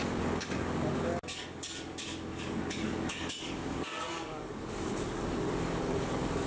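Commercial kitchen clatter: a steady hum and hiss, with a run of sharp knocks and clinks of utensils and pots in the middle.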